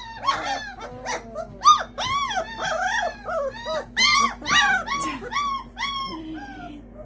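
Litter of 20-day-old Great Dane puppies whining and yelping: a rapid string of short, high-pitched cries that rise and fall, several overlapping at once. They ease off briefly near the end, then start again.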